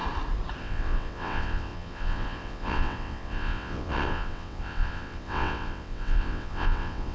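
Heavy, rapid breathing through a paintball mask, about one breath every half second, over low bumps of movement against the microphone.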